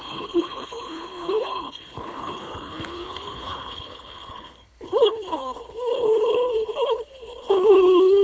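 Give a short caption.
A person breathing hard with wheezing breaths, each carrying a whistling pitch that wavers up and down.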